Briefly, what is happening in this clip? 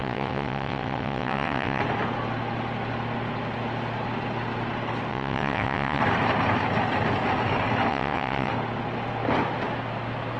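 Rear-loading garbage truck's diesel engine idling steadily.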